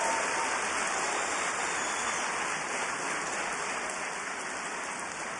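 Studio audience applauding, a dense even clapping that slowly dies down.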